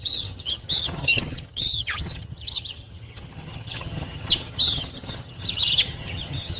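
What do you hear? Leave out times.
Wild birds chirping and calling in many short, high notes.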